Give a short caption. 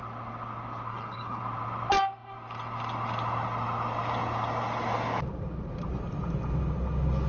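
Trains passing through stations and sounding their horns, in several short clips that cut abruptly from one to the next.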